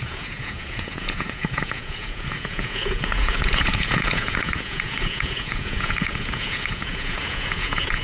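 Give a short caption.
Dartmoor Hornet mountain bike riding fast down a dirt trail: tyres running over dirt, rock and dry leaves, with frequent irregular rattles and clacks from the bike over bumps.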